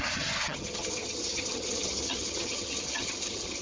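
Dried small anchovies and sliced garlic deep-frying in a pan of hot oil: a steady sizzle. A few light clicks sound from the pan.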